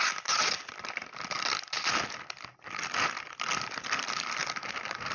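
Clear plastic polybag crinkling as hands open it, on and off throughout, loudest in the first second.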